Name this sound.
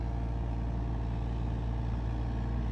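excavator engine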